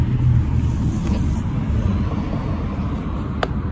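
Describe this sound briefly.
A motor vehicle passing nearby.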